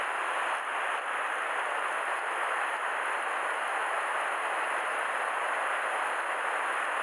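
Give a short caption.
Shallow river rapids rushing steadily over rocks and boulders.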